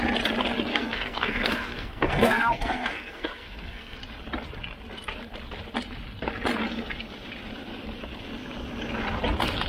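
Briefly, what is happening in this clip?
Mountain bike rolling down a rutted, rough dirt trail: tyre noise over the dirt with frequent rattles and knocks from the bike, and wind on the microphone.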